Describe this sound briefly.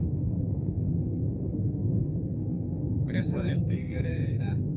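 Steady low road and engine rumble inside the cabin of a moving vehicle at highway speed.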